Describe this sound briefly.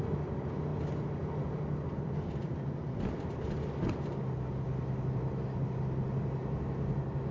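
Detroit Diesel Series 60 diesel engine of a 2002 MCI D4000 coach, heard from inside the bus as it runs, a steady low drone with scattered knocks and rattles.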